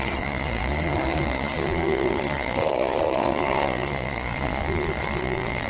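Vehicle engine noise running steadily, with a louder rush about three seconds in.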